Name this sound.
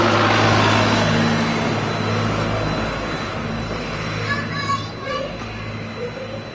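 door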